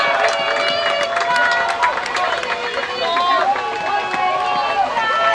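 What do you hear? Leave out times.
Several excited young voices shouting and calling out over one another in celebration of a goal, with scattered short claps or knocks among them.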